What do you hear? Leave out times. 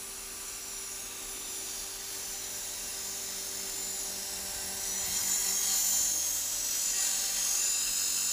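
Align T-Rex 450 Pro electric RC helicopter flying: a high, steady whine from its motor and drivetrain with rotor noise.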